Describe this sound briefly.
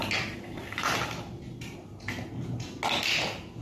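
Plastic toy building blocks clattering and clicking as they are handled and pressed together, in a string of short, irregular knocks.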